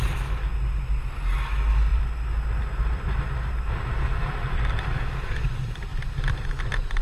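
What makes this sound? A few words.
vehicle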